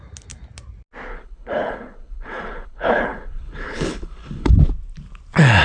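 A man breathing hard and fast, about two rough breaths a second, winded from climbing at high altitude. There is a low bump near the end.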